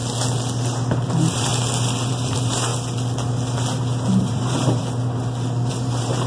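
Light crinkling and crackling of plastic wrap being pulled off a kit box, over a steady low electrical hum, with a couple of small clicks near the start.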